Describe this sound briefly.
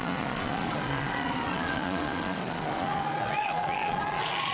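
A Toyota Tacoma pickup's engine revving up and down as it climbs a sandy ledge.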